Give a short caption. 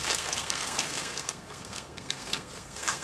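Plastic packaging bag rustling and crinkling as it is handled, in irregular scrunches.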